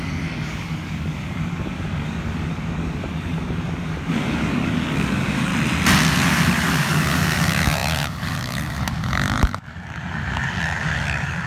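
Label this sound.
motorcycle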